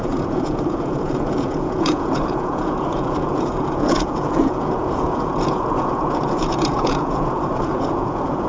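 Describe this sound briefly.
Electric scooter running along a street: a steady hum and rumble from its motor and wheels, with scattered small knocks and clicks from the ride, over road traffic.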